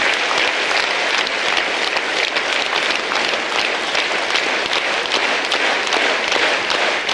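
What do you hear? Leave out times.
Large crowd applauding, a dense steady patter of many hands clapping.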